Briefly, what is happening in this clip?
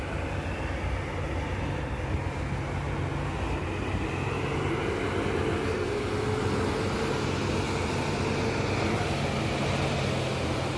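Loaded Hino dump trucks' diesel engines working hard up a steep haul-road ramp, a steady low engine note.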